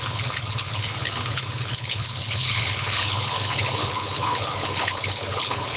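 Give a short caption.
Marinated spiced chicken pieces deep-frying in hot oil in a wok: a steady sizzle with dense fine crackling.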